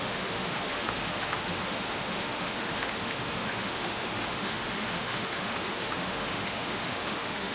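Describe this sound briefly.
Steady rainfall, an even patter of rain falling on a surface with no change or break.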